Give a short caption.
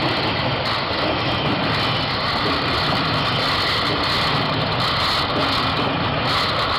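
Taiwan Railway DR1000 diesel multiple unit passing at close range after leaving a tunnel.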